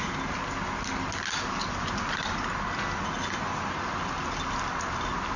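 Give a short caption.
A cat crunching dry kibble: a few faint, sharp crunches over a low steady hiss.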